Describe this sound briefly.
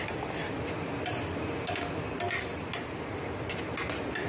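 A utensil stirring chicken and vegetables in a stainless steel pot, with many irregular clinks and knocks against the metal pot, over a steady sizzle of the food sautéing.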